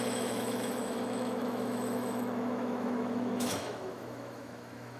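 Monarch engine lathe running with a steady whine while a boring bar takes a light hand-fed cleanup cut in a steel part. The thin high whine ends partway through. About three and a half seconds in there is a sharp clunk as the spindle is stopped, and the running sound dies away to a low hum.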